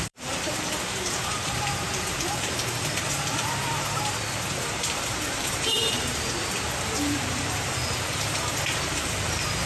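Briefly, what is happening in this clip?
Steady rain falling and splashing on a wet, puddled surface.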